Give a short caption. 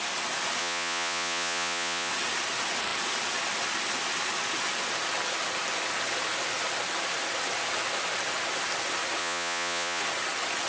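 Small mountain stream cascading over rocks.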